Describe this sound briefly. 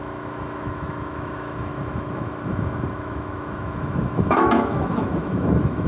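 An engine running steadily at an even pitch.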